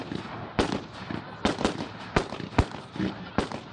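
Aerial fireworks bursting in a string of sharp bangs, about two a second at irregular spacing.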